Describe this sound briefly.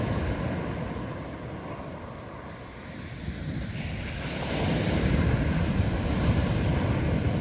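Big ocean surf breaking on the beach.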